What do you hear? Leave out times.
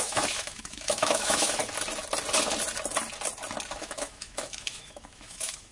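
Moulded blocks of dyed gym chalk being snapped and crushed by hand.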